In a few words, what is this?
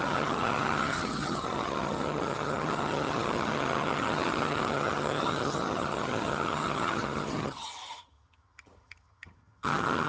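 propane torch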